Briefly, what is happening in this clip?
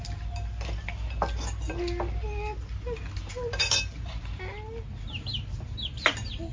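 Spoons and dishes clinking now and then during a meal, short sharp clicks scattered throughout.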